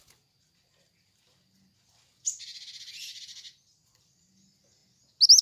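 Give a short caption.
Caged burung mantenan calling.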